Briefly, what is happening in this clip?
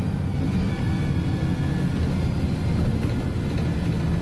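Dennis Dart SLF bus's diesel engine and Voith automatic gearbox heard from inside the passenger saloon while the bus drives, the gearbox loud. The engine note shifts with road speed.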